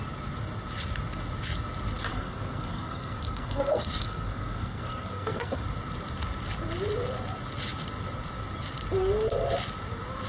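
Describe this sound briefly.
Bantam chickens clucking softly.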